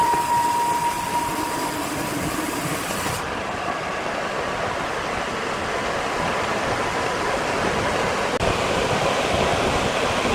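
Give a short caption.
Horizontal band sawmill running with its blade cutting lengthwise through a large log: a steady hissing machine noise with a faint whine that changes abruptly in tone a few times.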